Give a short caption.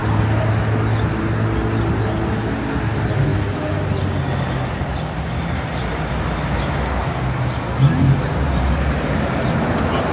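New York City street ambience: steady traffic rumble from passing cars, with passersby talking in the background.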